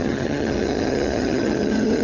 Soundscapes > Urban
Passing Tram 13
city, field-recording, outside, street, traffic, tram, urban